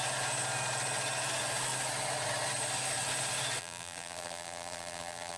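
Band saw running steadily with no change in load: a low motor hum with a thin, high whine above it.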